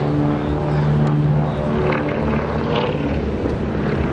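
A 1943 Beech 18 flying aerobatics, its two Pratt & Whitney R-985 Wasp nine-cylinder radial engines droning steadily at a distance.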